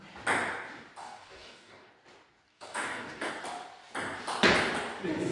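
Table tennis rally: the ball clicks sharply off paddles and the table in an irregular run of knocks. There is a short pause about two and a half seconds in, then the hits come faster, roughly two a second.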